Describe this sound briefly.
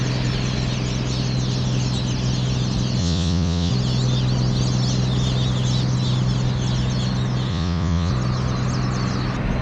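A steady low engine drone.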